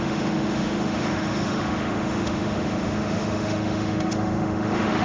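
Radio-controlled model speedboat running on the water, its motor giving a steady drone that grows a little louder near the end.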